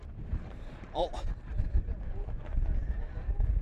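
Wind buffeting the microphone in an uneven low rumble, with a man exclaiming "Oh!" about a second in.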